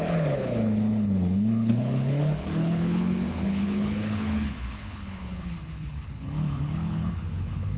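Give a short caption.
Rally car engines revved hard in repeated blips, the pitch sweeping up and down.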